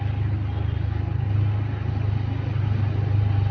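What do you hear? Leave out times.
A motorbike engine running steadily as it rides along.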